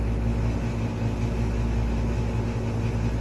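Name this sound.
machine hum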